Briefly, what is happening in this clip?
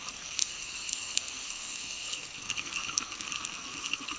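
Scuba breathing heard underwater through the camera housing.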